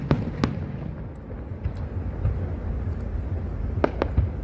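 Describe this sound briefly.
Aerial firework shells bursting, a string of sharp bangs at irregular intervals, some in quick clusters, over a steady low rumble.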